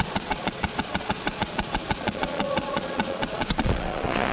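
Airsoft rifle firing a long full-auto burst, about eight shots a second, stopping a little before the end and giving way to a steady hissing noise.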